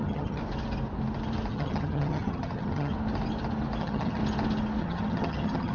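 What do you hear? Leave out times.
Alexander Dennis Enviro400 MMC double-decker bus on the move, heard from inside: steady engine and road noise with a whine that slowly drops in pitch.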